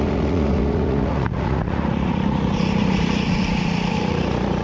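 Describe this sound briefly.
Go-kart engine running hard on track.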